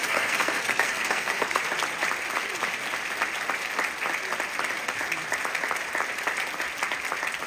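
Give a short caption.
Audience applauding a string orchestra's finished piece.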